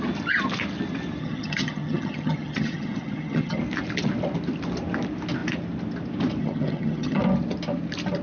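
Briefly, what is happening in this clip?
Small waves lapping and slapping against the hull of an anchored boat, in short irregular slaps over a steady low hum.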